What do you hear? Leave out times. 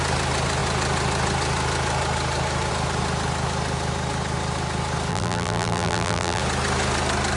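Hyundai Terracan 2.9 CRDi four-cylinder common-rail diesel idling steadily, heard with the bonnet open.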